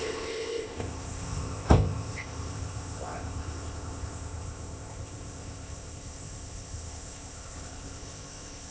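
Hakone Tozan Railway train wheels squealing on the rails with a steady high tone, which stops about a second in. A sharp click follows about two seconds in. After it come a steady low rumble and a steady high insect buzz.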